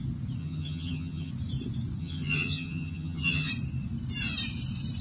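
A bird gives three short, harsh calls about a second apart over a steady low rumble.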